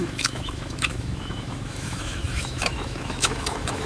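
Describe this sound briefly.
People chewing and lip-smacking as they eat fried chicken, with a handful of short, sharp clicks scattered through it.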